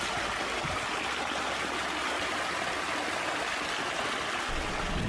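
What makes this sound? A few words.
running water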